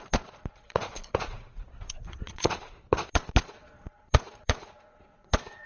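Semi-automatic pistol fired in rapid succession, about fifteen shots, several in quick pairs, with short gaps between groups as the shooter moves from target to target.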